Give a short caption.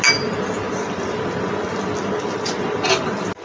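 Kitchen utensils clinking and scraping: a steel kebab press being handled over a plastic tray of mince.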